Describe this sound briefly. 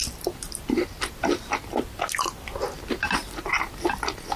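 A person chewing and biting raw sea bass sashimi close to the microphone.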